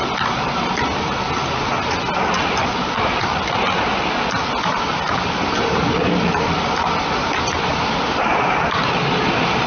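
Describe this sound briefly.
Sparse, irregularly spaced computer keyboard and mouse clicks as a login form is filled in, over a faint steady hiss.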